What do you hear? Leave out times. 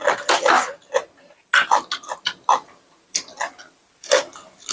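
Close-up eating sounds: a person biting and chewing crunchy papaya salad, with many short irregular crunches and wet chewing.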